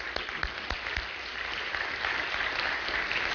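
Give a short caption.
Congregation applauding.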